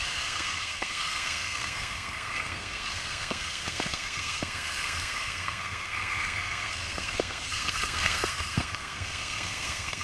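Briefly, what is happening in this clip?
Snowboard sliding down a snow slope: a steady hiss and scrape of the board on snow, rising and falling with the turns, mixed with wind rushing over the GoPro's microphone.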